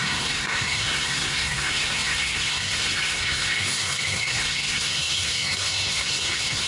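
Onion, scotch bonnet pepper and garlic frying in hot oil in a cast-iron skillet: a steady sizzling hiss with fine crackle. The brisk sizzle shows the oil is hot enough to fry in.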